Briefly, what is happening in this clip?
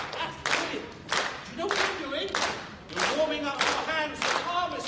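Hand claps in a steady rhythm.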